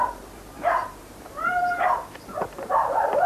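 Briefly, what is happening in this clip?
Puppies whining and yelping, a string of about five short high-pitched cries.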